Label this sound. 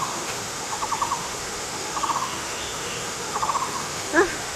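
bird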